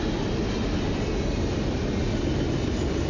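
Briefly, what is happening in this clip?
Double-stack intermodal well cars of a CSX container train rolling steadily past close by: the continuous noise of steel wheels on rail, with the clatter of wheels clicking over the track.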